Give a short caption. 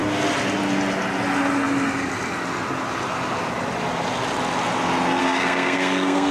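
An engine humming, its pitch shifting in small steps.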